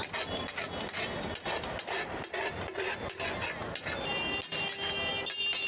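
Flat metal spatula striking and scraping a large tava griddle as pav bhaji is mashed and spread on it. The strikes come as a rapid, uneven run of clanging knocks.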